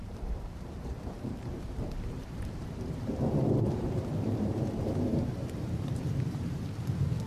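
Rain falling with a low rolling rumble of thunder that swells to its loudest about halfway through.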